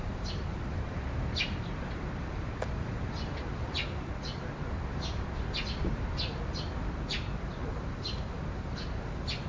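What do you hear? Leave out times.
Eurasian tree sparrows chirping.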